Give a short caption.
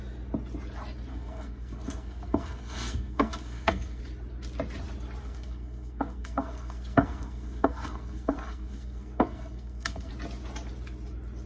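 Wooden spoon stirring thick, cheesy sauce in a large stainless steel stockpot, with irregular clicks and knocks as the spoon hits the pot's sides and bottom, over a steady low hum.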